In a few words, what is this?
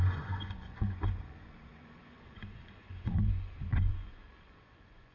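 pickup truck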